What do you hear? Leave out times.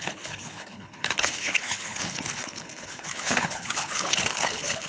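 Plastic packaging crinkling and cardboard flaps rustling as a boxed blood pressure monitor is unpacked by hand, with many small clicks and taps.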